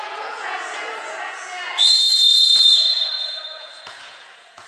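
Volleyball referee's whistle blown once, a long steady high blast of about a second that starts about two seconds in and then dies away. Before it, voices echo in the hall along with a few ball bounces.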